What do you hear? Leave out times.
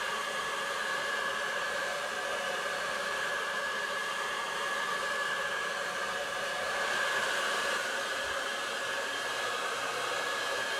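Black & Decker heat gun running continuously, a steady rush of hot air with a steady whine from its fan motor, heating a Perspex sheet to soften it for bending.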